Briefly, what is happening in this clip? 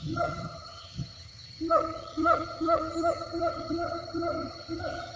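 Siamang gibbons calling: a couple of single hoots.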